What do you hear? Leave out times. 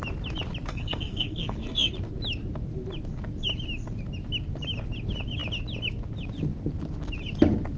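A flock of young chicks peeping without pause: many short, high, falling cheeps overlapping, over a low steady rumble.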